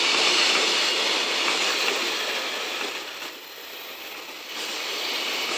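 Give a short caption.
Container freight train hauled by an EF210 electric locomotive passing close by.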